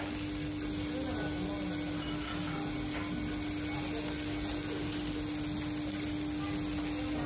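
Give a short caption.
Food sizzling steadily on a teppanyaki steel griddle, with the light scrape and tap of a knife, fork and spatulas on the hot plate as lobster is cut and moved. A steady low hum runs underneath.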